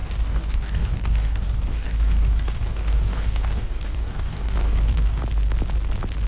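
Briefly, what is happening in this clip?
Fire burning with a steady deep rumble and constant crackling.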